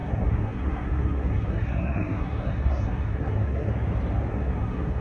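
Steady low outdoor rumble over a town and bay, with a few faint, short chirps about one to two seconds in.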